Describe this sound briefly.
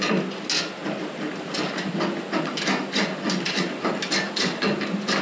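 Quick, irregular clicking and light metallic rattling of small fasteners being handled and fitted into a round metal sump flange on a fuel cell.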